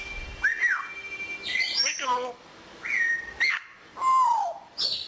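Congo African grey parrot whistling and clicking: a string of short calls about a second apart, among them an arched whistle, a level whistle and a falling whistle, with a few sharp clicks between them.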